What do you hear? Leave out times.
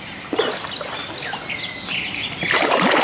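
Fish splashing and thrashing at the surface of shallow water, in three bursts with the last the longest: spawning fish, which the angler takes for crucian carp. Small birds chirp throughout.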